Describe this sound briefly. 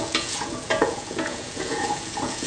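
Potato and carrot pieces being stirred and sautéed in oil in a stainless steel pan: frequent irregular clicks and scrapes of the utensil against the metal over a light sizzle, with a steady hum underneath.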